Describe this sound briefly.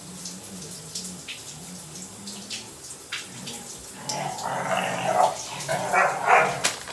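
A dog barking.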